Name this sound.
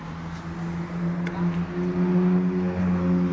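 vehicle engine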